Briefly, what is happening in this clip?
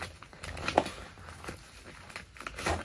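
Box cutter slicing along a plastic bubble-wrap mailer, with the plastic crinkling and crackling. Scattered sharp clicks and taps run through it.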